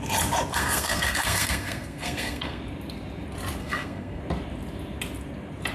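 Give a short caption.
Raw whole chicken being handled and cut with a small knife on a wooden chopping board.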